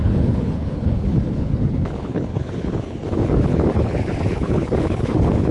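High-tide waves breaking and washing against a concrete sea wall, with wind buffeting the microphone throughout. The rush of surf grows louder from about halfway through.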